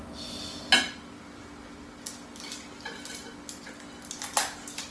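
Cutlery clinking and scraping on dinner plates, with a sharp clink about a second in and another near the end, over a steady low hum.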